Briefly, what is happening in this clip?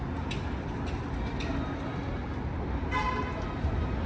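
Steady low rumble of city street noise heard from an elevated subway platform.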